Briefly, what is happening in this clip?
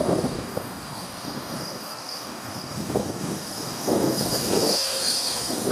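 The twin brushed electric motors and three-blade props of a micro RC P-38 warbird whining high and thin in flight.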